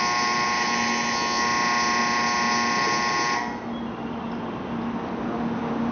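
Shinkansen platform departure buzzer sounding steadily beside a stopped 700 Series Rail Star train, the signal that the doors are about to close; it cuts off suddenly about three seconds in, leaving a steady low hum underneath.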